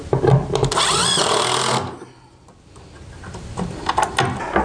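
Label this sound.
drill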